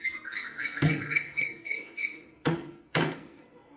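Small wooden kitchen cupboard doors with glass panes being opened and shut by hand: a squeaky creak, likely the hinges, for about two seconds, and three sharp knocks as the doors bang against the frame.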